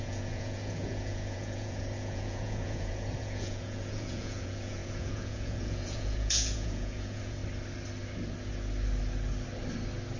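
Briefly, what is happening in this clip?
Steady low hum of electrical equipment.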